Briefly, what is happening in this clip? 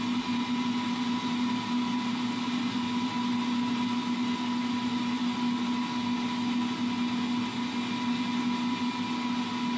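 Cabin noise inside an Airbus A319 on final approach: steady jet engine hum and rushing air, with a thin whine above.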